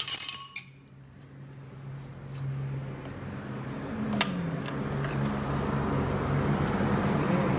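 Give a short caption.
Metal engine parts and hand tools clinking and clattering as a motorcycle engine is taken apart.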